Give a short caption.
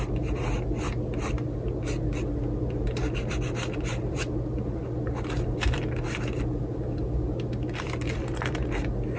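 Wooden graphite pencil scratching on paper in many short strokes as a sketch is drawn, with a few sharper ticks of the pencil against the paper. A steady low hum runs underneath.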